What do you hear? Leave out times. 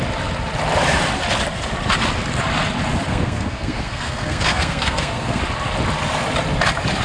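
Wind buffeting the microphone over sea water washing and slapping against a small outrigger fishing boat's hull, with a few short sharp splashes or knocks along the way.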